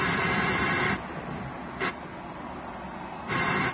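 FM radio static hissing through the truck's speakers from a Pioneer AVH-4800BHS head unit with no antenna connected, so no station comes in. The hiss cuts out about a second in and comes back twice in short bursts as the tuner is stepped up the dial, with a short high beep at each tap of the touchscreen.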